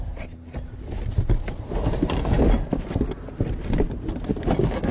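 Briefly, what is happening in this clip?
Rummaging through a cardboard box of parts: cardboard rustling and flapping.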